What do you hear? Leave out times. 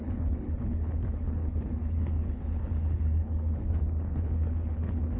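Wind rushing over the microphone of a camera riding on a racing bicycle at speed, a steady low rumble mixed with tyre and road noise and light scattered ticks and rattles.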